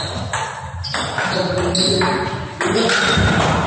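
Table tennis rally: the ball clicking sharply off the rackets and the table, a string of hits roughly every half second, each with a short ring.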